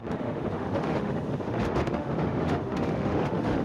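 Wind buffeting the microphone on a motorcycle moving at road speed: a steady rush of noise with occasional crackles.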